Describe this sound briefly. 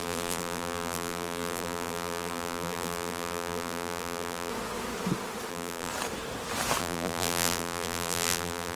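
Honey bees buzzing steadily around opened hives, a continuous hum.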